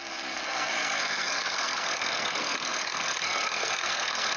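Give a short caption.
Volkswagen TDI turbo-diesel engine running at raised revs with its intake hose off.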